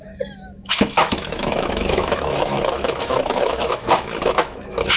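Two 3D-printed Beyblade Burst tops launched into a plastic stadium, landing with sharp clacks about a second in. They then whir and scrape across the plastic floor, with more sharp clacks as they strike each other or the wall.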